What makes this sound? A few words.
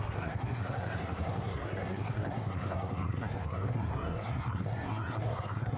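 siren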